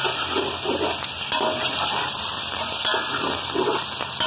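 Chicken pieces sizzling in hot oil with fried onions as they are stir-fried (bhuna) in a steel pot. A spoon stirring them knocks against the pot three times.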